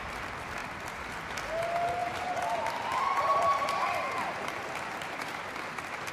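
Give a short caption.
Concert audience applauding steadily.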